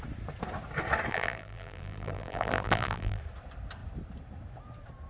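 Ford Super Duty pickup with a Boss DXT plow pushing snow: a steady low engine rumble, with two louder rushing, scraping swells from the blade and moving snow about a second and two and a half seconds in.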